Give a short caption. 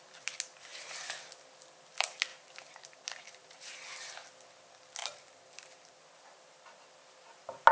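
Silicone spatula scraping and squishing softened cream cheese and sugar against a glass bowl, in irregular strokes with small clicks.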